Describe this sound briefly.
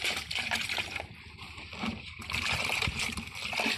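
Water splashing and sloshing in a plastic bucket as a plastic bag of squid and water is worked into it by hand, with the bag crinkling and rustling. The handling is irregular.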